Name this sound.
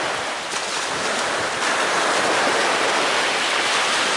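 waves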